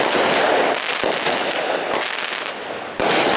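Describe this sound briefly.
A 200-gram, 19-shot Phantom Fireworks 'Machine Gun Shell' cake firing.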